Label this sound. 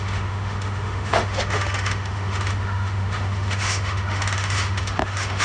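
trampoline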